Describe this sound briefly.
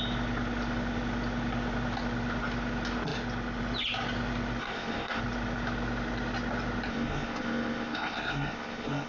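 Humidifier running with a loud, steady hum. A cockatiel perched on it gives three short chirps.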